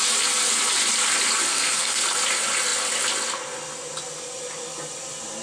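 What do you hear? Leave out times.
Kohler 1.6-gallon pressure-assisted toilet flushing.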